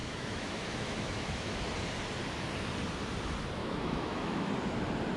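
Mountain waterfall and rushing white-water creek: a loud, steady rush of falling and tumbling water, shifting slightly in tone about three and a half seconds in.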